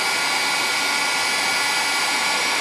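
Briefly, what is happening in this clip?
Embossing heat tool running steadily, an even rush of blown hot air with a faint whine, as it melts embossing powder on card stock.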